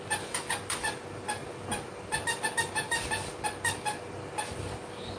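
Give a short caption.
Baby rattle toy being shaken.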